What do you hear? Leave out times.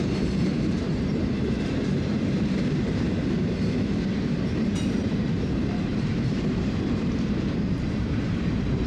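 Freight cars of a windmill-component train rolling steadily past: a continuous rumble with the clickety-clack of wheels over the rail joints, and a few faint high squeals.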